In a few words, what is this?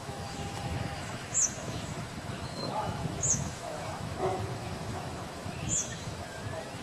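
bird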